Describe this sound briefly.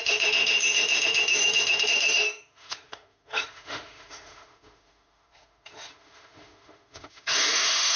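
A power tool working steel.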